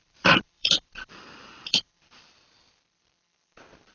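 A few quiet, short clicks, about four within the first two seconds, of the kind made by computer mouse or keyboard clicks at the microphone.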